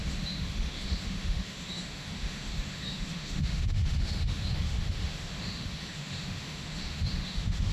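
Short, high bird chirps repeating every second or so, over an uneven low rumble that swells about three and a half seconds in and again near the end.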